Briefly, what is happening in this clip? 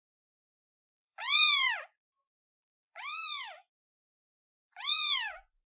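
One-day-old kitten meowing over and over, calling for its mother.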